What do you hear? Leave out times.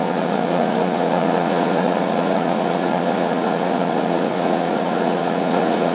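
A vehicle's engine running steadily under road and wind noise while travelling along a road.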